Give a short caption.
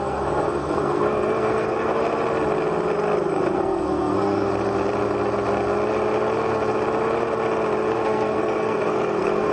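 DJI Phantom quadcopter's electric motors and propellers humming steadily, close up from the camera mounted on the drone, the pitch wavering slightly as it flies.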